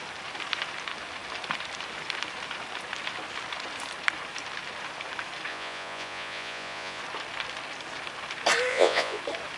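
Big wooden temple structure burning, its fire crackling steadily with sharp pops now and then. About eight and a half seconds in, a person gives a short, loud shout.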